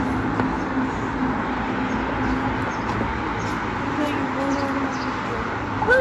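Street traffic noise: a steady wash of vehicle sound with a low engine hum through the first half.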